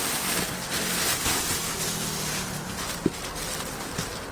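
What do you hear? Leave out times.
Kitchen food-prep noises: plastic bags rustling and crates being handled, with scattered knocks and clatter over a steady background noise.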